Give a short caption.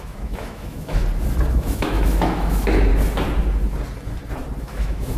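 Hurried footsteps climbing stairs, a steady run of thuds from each step.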